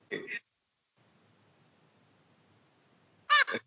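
Two brief bursts of a person's laughter: a soft one about a third of a second in and a louder, high-pitched one near the end, with near silence between.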